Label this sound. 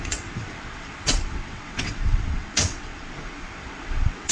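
casino chips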